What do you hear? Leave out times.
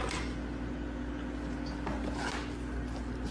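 Handling noise on a phone microphone as a chimpanzee presses up against it.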